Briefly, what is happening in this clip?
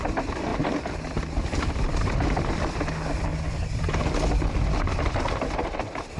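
Mountain bike riding fast down a stony dirt trail: knobby tyres crunching and skittering over loose rocks, the bike rattling over bumps, with heavy wind rumble on the microphone.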